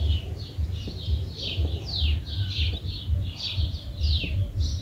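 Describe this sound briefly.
Small birds chirping outdoors: many short, falling chirps in quick succession over a low rumble.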